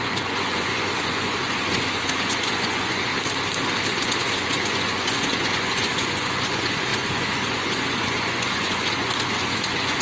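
Indos 9-inch (225 mm) wall-cum-table fan running steadily at its top speed: an even rush of air from the blades, with faint flutter from ribbon strips held in its airflow.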